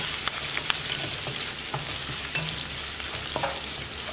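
Mustard seeds, lentils, green chilli and ginger sizzling in a little hot oil in a stainless steel kadai, stirred with a wooden spatula. A quiet, steady sizzle with a few faint ticks.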